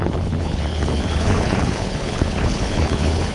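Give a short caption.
DJI Phantom 2 quadcopter's four propellers and electric motors running, heard up close from the camera mounted on the drone as it climbs. A loud steady whir with wind on the microphone and a motor whine that wavers in pitch as the throttle changes.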